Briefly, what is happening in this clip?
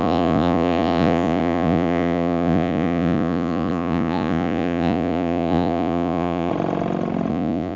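Small engine of a single-seat gyrocopter idling steadily.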